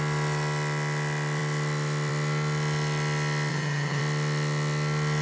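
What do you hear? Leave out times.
Small electric motor of a converted washing-machine pump running with a steady hum.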